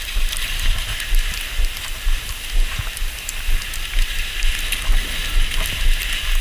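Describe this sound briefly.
Skis sliding and turning through deep powder snow.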